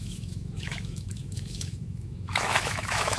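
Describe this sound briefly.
Muddy water sloshing and trickling as hands and bare feet work through wet mud in a shallow channel, with squelching and splashing that comes and goes.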